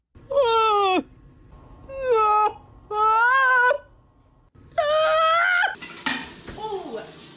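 A cat meowing loudly four times, long drawn-out calls that slide down and up in pitch. Near the end there is a sudden steady hiss with a person's voice over it.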